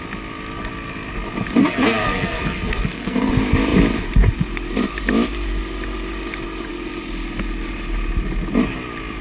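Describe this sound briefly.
Yamaha dirt bike engine in the 86–200 cc class, revving up and down as it is ridden hard along a rough trail. Sharp knocks and clatter come from the bike jolting over the ground.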